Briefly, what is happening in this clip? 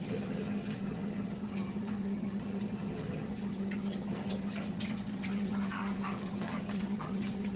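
German Shepherds circling on a tile floor: claws clicking and skittering, with panting.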